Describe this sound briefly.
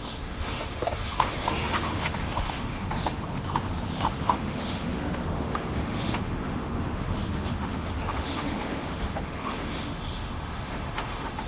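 Thai Ridgeback puppies playing and feeding: faint scuffling and small clicks.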